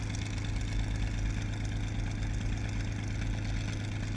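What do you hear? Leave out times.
Packard Merlin V-12 engine of a P-51D Mustang idling steadily with the propeller turning as the fighter taxis, heard from the cockpit.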